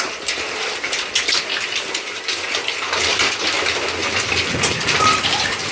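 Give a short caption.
A group of piglets feeding and moving about a concrete pen: steady snuffling, chewing and scuffling of trotters, heard as many small clicks over a noisy hiss.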